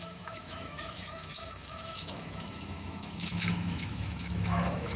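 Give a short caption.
Small metallic clicks and taps as the clutch spring retainer plate's bolts are set and threaded in by hand on a Bajaj mototaxi's clutch.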